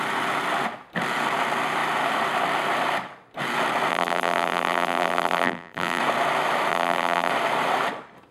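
Electric food processor puréeing thawed strawberries: the motor and blade run in four bursts of one to two and a half seconds with short breaks, and stop about 8 seconds in.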